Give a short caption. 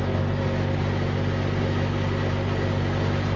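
Tractor engine running at a steady speed while driving along, a constant drone with faint steady whines above it.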